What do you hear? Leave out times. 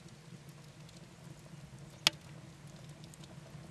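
Wood fire crackling in a cast aluminum chiminea.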